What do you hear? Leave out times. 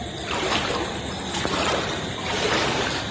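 Floodwater sloshing and trickling, with splashes.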